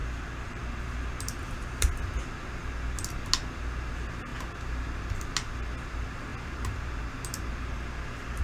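Scattered sharp clicks of a computer mouse and keyboard used at the desk, a few seconds apart, over a low steady hum.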